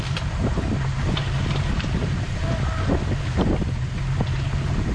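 Towboat engine running steadily under way with a boat in tow, with wind buffeting the microphone and irregular slaps of water against the hull.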